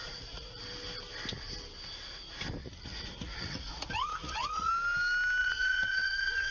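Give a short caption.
Police car siren wailing.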